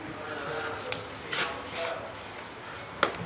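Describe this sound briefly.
A 6-inch drywall taping knife spreading joint compound over a taped drywall seam: wet scraping strokes against the wall.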